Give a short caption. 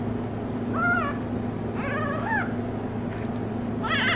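Newborn goldendoodle puppy crying.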